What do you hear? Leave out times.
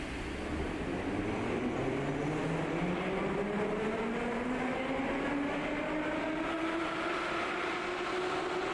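Retro metro train pulling out of the station: its traction motors whine, rising steadily in pitch as it accelerates, over the rumble of wheels on the rails.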